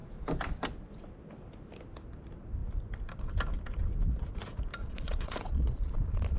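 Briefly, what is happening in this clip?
Tarp being handled and put up: plastic rustling and crinkling with scattered sharp clicks and clinks, over a low, uneven rumble.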